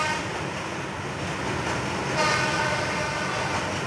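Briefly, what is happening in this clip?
A passenger train running across a steel truss bridge with a steady low rumble, its horn giving four short toots.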